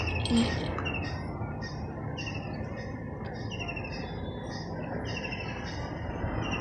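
A small bird chirping over and over in the background: short, high, falling chirps, a little more than one a second, over a faint hiss.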